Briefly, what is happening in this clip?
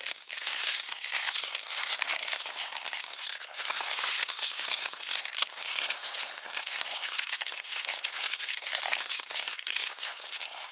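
Ant swarm heard close up and amplified: a dense, continuous crackling made of many tiny clicks, as of a colony chewing.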